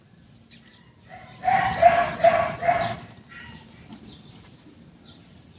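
A dog barking, a quick run of about four barks about one and a half seconds in.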